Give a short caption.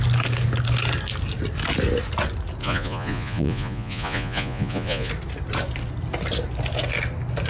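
A Doberman chewing a raw pork bone with meat on it: irregular wet chewing broken by sharp cracks and crunches of teeth on bone, over a steady low hum.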